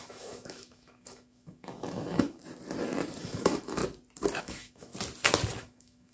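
Knife cutting along a cardboard box and the plastic-wrapped, taped box inside it: plastic film crinkles and cardboard scrapes and tears in irregular strokes. The loudest strokes come near the end, as the cardboard side is pulled away.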